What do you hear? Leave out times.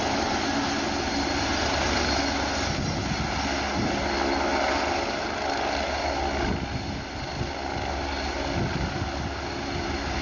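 Agusta A109E Power twin-turbine helicopter running on the ground with its main rotor turning: a steady high turbine whine over the rotor noise.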